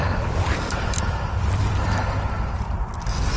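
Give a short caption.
Rustling and handling noise from a knotless landing net and bankside grass as hands take hold of a chub and lift it out.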